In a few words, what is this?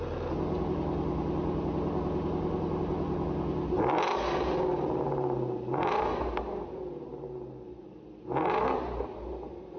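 car engine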